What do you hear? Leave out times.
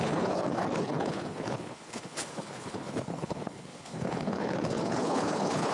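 Wind buffeting the microphone over the rush of the sea along the hull of a sailing ship under way.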